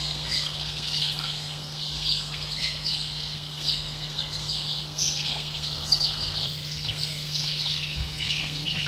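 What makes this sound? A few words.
chirping chorus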